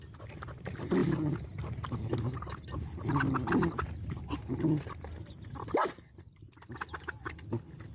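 Several dogs eating together from one metal bowl, with low growls among them and one short, sharp, loud sound about five and a half seconds in.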